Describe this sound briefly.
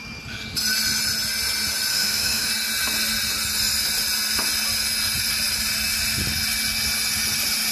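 Handheld angle grinder cutting concrete.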